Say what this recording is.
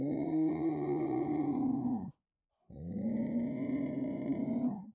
monster growl 2
animal, beast, beasts, big, creature, creatures, growl, growls, horror, monster, noises, roar, scary